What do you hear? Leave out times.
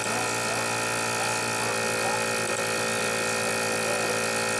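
BGA rework station's fan running steadily with a hum of several steady tones while it heats a laptop GPU to about 230 °C to lift the chip off.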